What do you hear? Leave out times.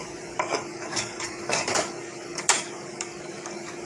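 Scattered light clicks and knocks of hands handling the plastic air shroud and parts inside an open Dell PowerEdge server chassis, over a steady hum.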